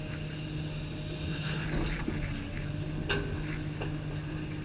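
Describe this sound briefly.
Komatsu 350 excavator's diesel engine running steadily under load with its hydraulics working, heard from inside the operator's cab, with a few short knocks as the bucket works the dirt.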